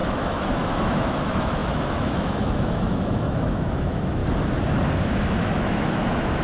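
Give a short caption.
Loud, steady rush of ocean surf breaking and washing up over the shallows of a beach, with wind rumbling on the microphone.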